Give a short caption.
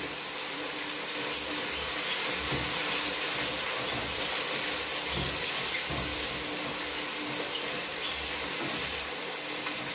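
Steady sizzling hiss from a pot cooking on a lit gas burner while a spatula stirs it, with a few soft low knocks.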